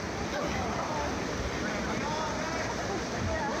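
Steady rush of river water around the rafts, with faint voices in the distance.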